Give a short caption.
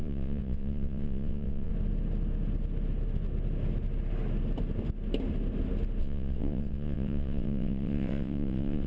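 2002 Mustang GT's 4.6-litre V8 running through long-tube headers, an off-road mid-pipe and a straight-piped catback, heard from inside the cabin.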